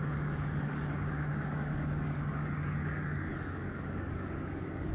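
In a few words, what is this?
vehicle engine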